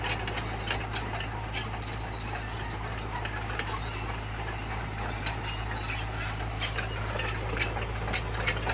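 JCB JS81 tracked excavator's diesel engine idling with a steady low hum, with frequent irregular sharp clicks over it.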